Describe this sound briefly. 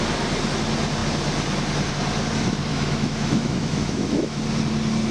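Chiltern Railways Mk3 coaches running through the station at speed, with a steady rumble of wheels on rail.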